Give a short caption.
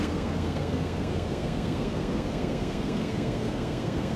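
Steady rush of water from a small waterfall over a weir.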